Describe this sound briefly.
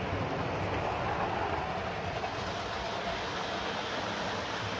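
Lionel model train, hauled by a Santa Fe locomotive, rolling along three-rail track close by: a steady running noise of wheels on the rails and the electric motor.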